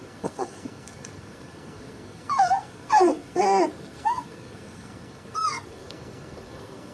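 A young puppy whimpering: four short, high whines in quick succession, most sliding down in pitch, then one more after a pause.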